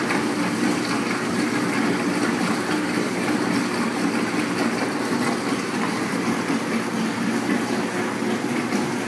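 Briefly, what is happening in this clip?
Water flowing and splashing steadily down into a reef aquarium sump as the new-saltwater pump fills it, with a steady pump hum underneath; a noisy process.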